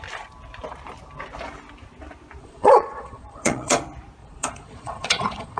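A dog barks once about halfway through, followed within a second by two sharp clicks close together, with a few fainter sounds near the end.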